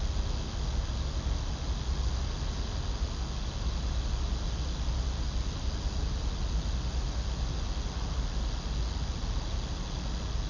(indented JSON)
{
  "title": "Lokvica, Miren, Slovenia - Buzz from power line",
  "date": "2020-12-19 16:34:00",
  "description": "Buzz from power line in a foggy afternoon. Recorded with Sennheiser ME66.",
  "latitude": "45.88",
  "longitude": "13.60",
  "altitude": "230",
  "timezone": "Europe/Ljubljana"
}